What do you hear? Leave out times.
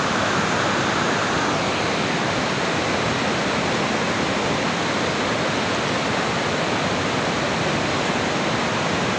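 Fast mountain river rushing over rocks: a steady, even rush of water.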